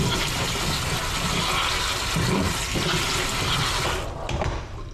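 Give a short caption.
Water running from a pull-down kitchen faucet onto shelled crown conch meat in a plastic colander, rinsing the meat in a stainless steel sink.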